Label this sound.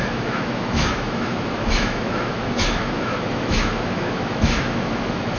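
breathing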